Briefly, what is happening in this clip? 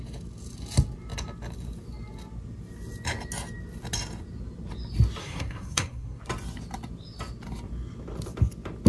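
Handling noise from an adhesive plastic chassis protector sheet being picked at with a small pointed tool: scattered light clicks and taps over a low steady background.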